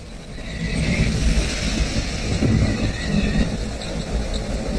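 Gusting wind of a tropical squall: a steady rushing noise with low rumbling swells.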